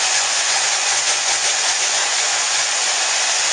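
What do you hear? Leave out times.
Portable boring bar's drive running steadily while a York snap ring grooving tool cuts a snap ring groove inside a bore: an even, hissing whir with no breaks.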